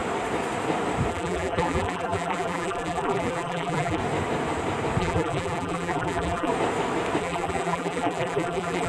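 A steady rumbling background noise with faint, irregular low knocks in it.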